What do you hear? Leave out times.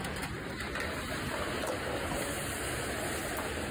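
Busy restaurant kitchen: a steady rushing din of cooking and ventilation.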